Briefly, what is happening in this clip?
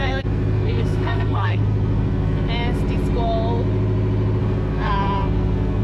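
A woman talking over a steady, even-pitched low drone.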